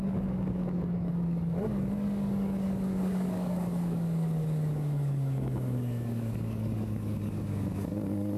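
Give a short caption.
The camera vehicle's motor runs with a clear pitched tone over heavy wind and road noise.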